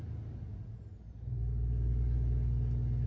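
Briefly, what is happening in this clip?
Semi truck's diesel engine pulling away under load with a faint high whistle.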